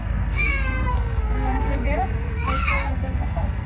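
A high voice making two drawn-out wordless calls: a long one that slides downward over about two seconds, then a short call that rises and falls about three seconds in.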